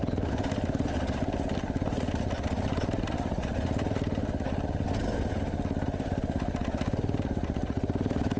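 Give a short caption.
Trail motorcycle engine running at low speed on a rough dirt track, its note rising and falling with the throttle.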